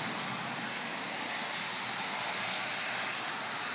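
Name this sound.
rain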